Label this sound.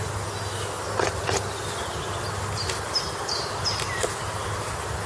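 stone tool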